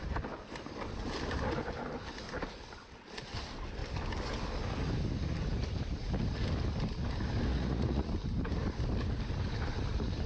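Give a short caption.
Wind buffeting an action camera's microphone as a mountain bike rides down a trail, with the rumble and rattle of the bike over rough ground.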